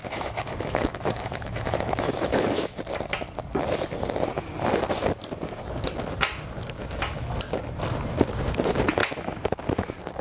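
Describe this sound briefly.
Phillips screwdriver turned by hand to drive the screws of the fuel pump cover plate on a motorcycle fuel tank: irregular clicks and scraping of the tool and screws in the metal.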